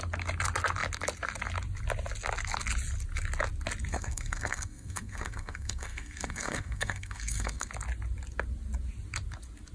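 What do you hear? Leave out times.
Hands squeezing and kneading a thick mass of Pears soap lather over a bowl of water, making wet crackling.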